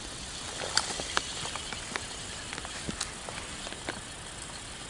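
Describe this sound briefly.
Steady outdoor hiss with scattered sharp ticks and taps at irregular moments.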